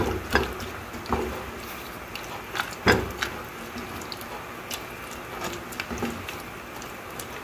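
A spatula stirring sliced carrots and green peppers in a thick sauce in a stone-coated pot: faint, irregular wet squishes and light knocks of the spatula against the pot, the loudest about two and a half seconds in.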